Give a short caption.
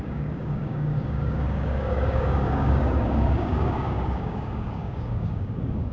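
Street traffic: a car engine hums steadily.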